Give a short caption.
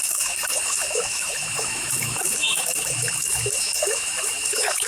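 Ballpoint pen scratching on paper in short, irregular strokes, over a steady high-pitched background hiss.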